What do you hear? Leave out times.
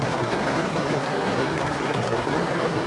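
River rapids of white water rushing, a loud steady noise with no break.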